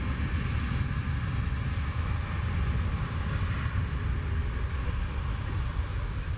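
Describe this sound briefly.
Twin jet engines of an Airbus A319 airliner at high power for takeoff, a loud, steady low rumble with a hiss above it.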